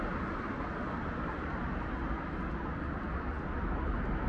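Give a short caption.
Steady rumble of road traffic: an even, low roar with no single vehicle standing out.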